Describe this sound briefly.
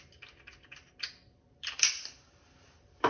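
Small items being handled and set down.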